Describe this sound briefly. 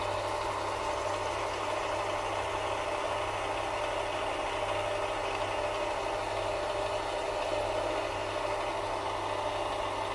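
Mini lathe running with its chuck spinning: a steady motor whine and hum.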